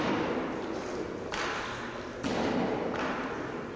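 Medicine ball striking a wall during wall-ball shots: two loud thuds about two and a half seconds apart, each ringing on in a large, echoing hall, with a softer thump between them.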